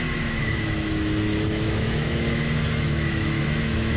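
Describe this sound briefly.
Can-Am Maverick X3 Turbo side-by-side's engine, heard from the cab while driving.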